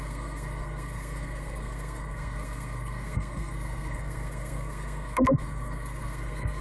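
Steady low hum with a faint even hiss, the background noise of the recording, during a pause in the lecture. About five and a half seconds in there is one short, loud voice sound from the speaker.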